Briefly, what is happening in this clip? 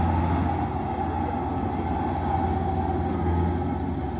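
A rice combine harvester's engine running steadily as the machine cuts paddy.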